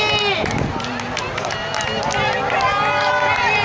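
A crowd of onlookers chatting, several voices overlapping at once, with scattered sharp clicks among them.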